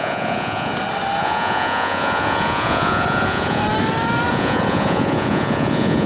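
Sur-Ron electric dirt bike's motor whining as it speeds up. Several tones rise in pitch together over a few seconds and then level off, over a steady rush of wind and road noise.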